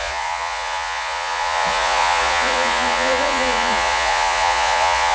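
Hand-held electric hair dryer running steadily, blowing air through hair with an even rushing whoosh that gets a little louder about two seconds in.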